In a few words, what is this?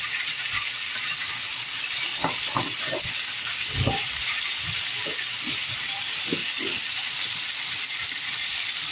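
frying vegetables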